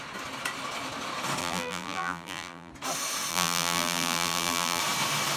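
Electric automatic wall-plastering machines running on their masts: a steady mechanical noise that sets in abruptly about three seconds in.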